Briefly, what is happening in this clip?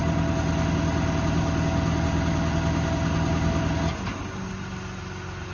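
Truck-mounted IMT hydraulic air compressor running loudly over the idling Cummins diesel.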